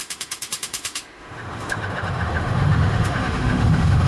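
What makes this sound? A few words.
swage block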